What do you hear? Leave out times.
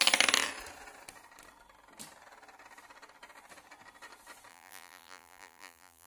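A metal coin spun on its edge on a wooden tabletop.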